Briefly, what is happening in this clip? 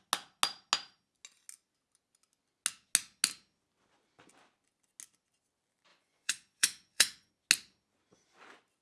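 Blacksmith's hand hammer striking steel on an anvil in bursts.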